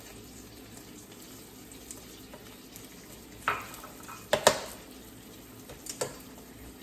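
Brown sugar being stirred into a sauce sizzling in a stainless skillet with a plastic slotted spatula: a low steady sizzle, with a few sharp knocks of utensils against the pans, the loudest a quick double knock about five seconds in.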